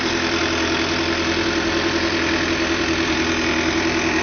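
Jigsaw fitted with a fine metal-cutting blade, running steadily as it cuts a curve through plywood.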